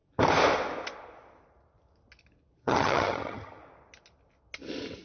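Two loud gunshots from a nearby lane, about two and a half seconds apart, each ringing on and fading for more than a second under the range roof, with a fainter shot or thud near the end. Between them come faint clicks of 9mm cartridges being pressed into a magazine.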